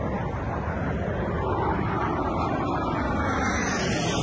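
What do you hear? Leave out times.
Military jet aircraft flying low overhead: a steady rush of jet noise.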